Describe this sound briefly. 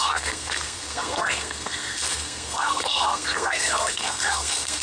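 Hushed whispering in short phrases, over a steady low hum.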